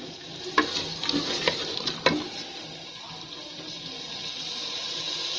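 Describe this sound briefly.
Wooden spoon stirring potatoes and peas in masala in a metal pot, scraping and knocking against the pot.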